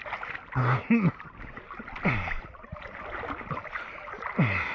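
Swimming-pool water splashing and lapping, broken by three short vocal exclamations, two of them falling in pitch.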